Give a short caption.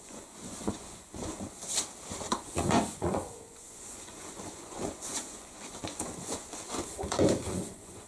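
Shirts being loaded by hand into the drum of a Hoover condenser tumble dryer: irregular rustling, clicks and knocks.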